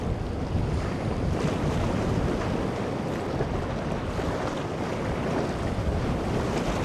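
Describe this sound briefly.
Surf washing and breaking against jetty rocks, with wind rushing on the microphone.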